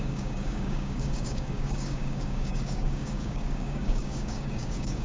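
Pen writing on lined notebook paper, a light scratching in short strokes with small pauses between them.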